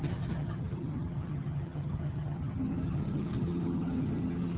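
Dense street traffic of motorcycles and motor tricycles running close by. One small engine's steady hum stands out from about three seconds in, and a single sharp click comes just before the end.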